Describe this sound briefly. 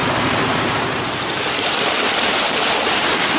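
Steady rushing and splashing of water jetting from an inlet pipe into a concrete tank crowded with hybrid magur catfish.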